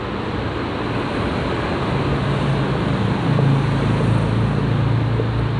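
Steady background rumble and hiss, with a low hum that swells from about halfway through. A few faint ticks come from a marker dotting the whiteboard.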